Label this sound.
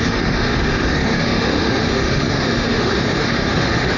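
draisine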